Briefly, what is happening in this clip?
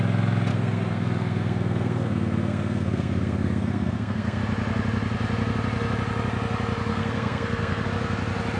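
Side-by-side UTV engine running at low speed while the machine crawls over rock.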